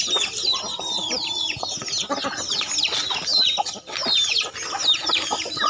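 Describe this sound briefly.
A flock of chickens clucking, with many quick high peeps running throughout.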